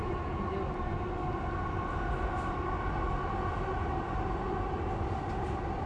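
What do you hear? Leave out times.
Running noise heard inside a moving metro train car.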